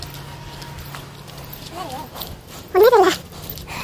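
Two short animal calls, each rising and falling in pitch: a faint one about two seconds in and a louder one about a second later.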